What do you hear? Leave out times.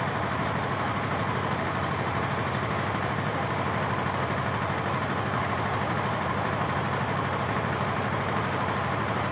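An engine running steadily at one constant speed, an even low hum that does not change.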